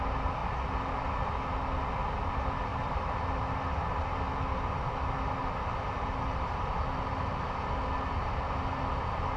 lignite mine, near Mariánské Radčice / Bílina, Tschechien - open pit drone
constant sounds from conveyers and excavators at the open pit, around midnight (Sony PCM D50, Primo EM172)
Bílina, Czechia, 23 September, 00:10